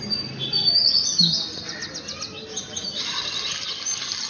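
Small birds chirping with quick, high calls for the first three seconds. About three seconds in, a steady sizzle starts as smashed onion goes into the hot spiced oil in a small pot.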